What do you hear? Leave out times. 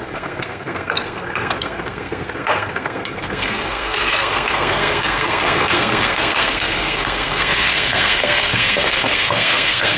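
Shrimp, garlic and green onion sizzling in hot olive oil in a non-stick wok, with a spatula scraping and tapping the pan. A few light clicks come first.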